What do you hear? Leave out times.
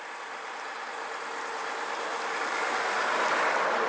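Vintage diesel buses driving past one at a time on a road: engine and tyre noise build to a loud peak as each one goes by, three passes in all.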